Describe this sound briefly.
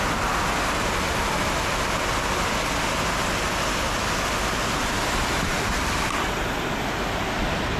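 Steady rushing roar of the swollen River Thames pouring over a weir, with wind buffeting the microphone.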